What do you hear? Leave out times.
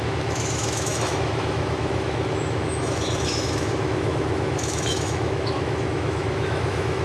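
Concrete pump and truck mixer running steadily, with a few brief hissing bursts.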